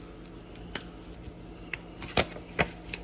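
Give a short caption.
Paper instruction booklet being handled and unfolded.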